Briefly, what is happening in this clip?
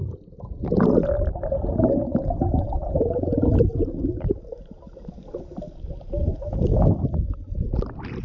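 Muffled underwater water noise picked up by a submerged camera while snorkeling: a dull rumbling and gurgling of water and bubbles, with little above the low range.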